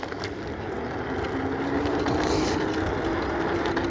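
KuKirin G1 Pro electric scooter's twin 800 W motors whining at full throttle on a hill climb. The whine rises slowly in pitch as the scooter gains speed, over a rushing noise that grows louder.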